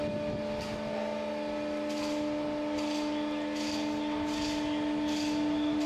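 Davit winch hoisting an enclosed tender/lifeboat, with a steady mechanical hum on one fixed pitch. From about two seconds in, short high ticks repeat a little more than once a second.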